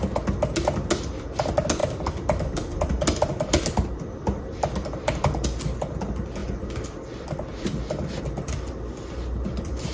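Typing on the Logitech Folio Touch keyboard case: a quick, irregular run of soft key clicks from its responsive but mushy-feeling keys.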